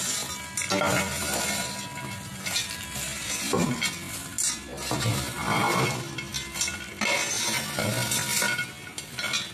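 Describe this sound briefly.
Perforated steel spoon stirring and tossing crisp fried sprats, onions and dried chillies around a stainless steel pot. There are irregular metal scrapes and clinks against the pot over a dry rustling crackle.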